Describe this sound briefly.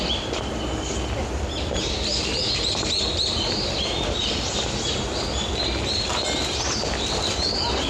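Small birds chirping over and over, high and faint, over a low steady hum of distant city noise.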